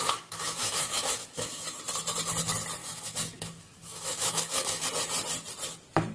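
A stiff bristle brush scrubbing the soldered side of a charger's circuit board in rapid back-and-forth strokes, cleaning residue off the solder joints. Two bouts of scrubbing with a short pause between, then a single click near the end.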